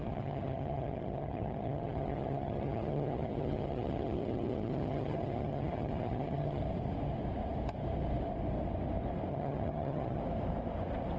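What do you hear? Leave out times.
Steady rushing wind and road noise of a bicycle ride in traffic, picked up by a GoPro Hero 2 mounted on the bike.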